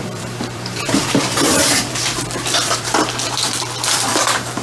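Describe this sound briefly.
Cardboard packaging being handled: scattered rustles, scrapes and light knocks as a printer is lifted from its box and a cardboard packing insert is pulled off it, over a steady low hum.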